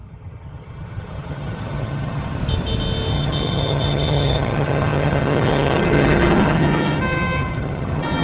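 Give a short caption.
Vehicles approach and pass with rising engine and road noise.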